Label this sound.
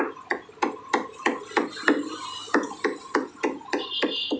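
meat cleaver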